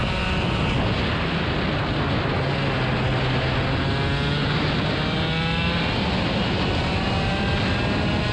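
Steady motor-vehicle engine noise, with engine pitch rising and falling a few times around the middle.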